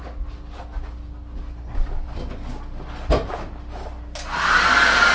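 Hair dryer switched on about four seconds in, blowing with a steady rush of air and a high whine. Before it, faint handling noises and a single knock.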